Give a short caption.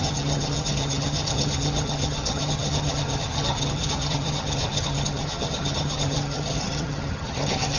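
Toothbrush scrubbing against teeth, a steady brushing rub that goes on without a break.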